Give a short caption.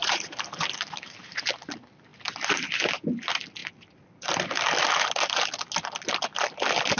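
Plastic packaging of diamond-painting supplies crinkling and rustling in quick, irregular crackles as it is handled.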